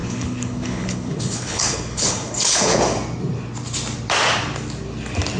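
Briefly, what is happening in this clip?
Scattered taps and swishing rustles from someone moving about close by.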